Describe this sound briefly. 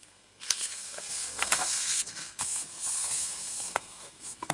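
Hand rubbing across the paper pages of a colouring book and turning a page.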